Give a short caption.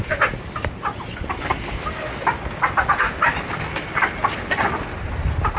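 Backyard chickens clucking and calling while a rooster chases the hens.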